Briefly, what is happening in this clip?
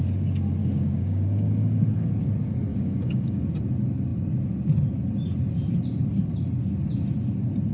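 Car driving slowly, heard from inside the cabin: a steady low rumble of engine and road noise with a low engine hum.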